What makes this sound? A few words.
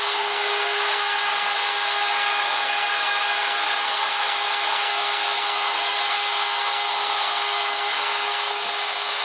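router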